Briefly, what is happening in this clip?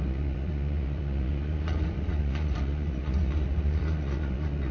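SANY SY335C excavators running, with a hydraulic breaker hammering rapidly into a pile of asphalt blocks: a steady low rumble of fast blows, broken now and then by short sharper clatters.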